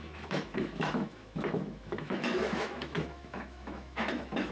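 Handling noise as a compact soundbar is set down on its cardboard box and its cables are moved: a string of knocks and taps, with a short scrape about halfway through.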